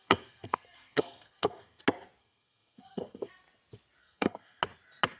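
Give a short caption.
A hand blade chopping into a meranti plank set on end against a wooden beam.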